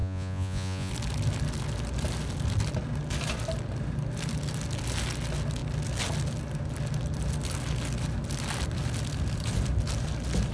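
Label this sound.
food mixing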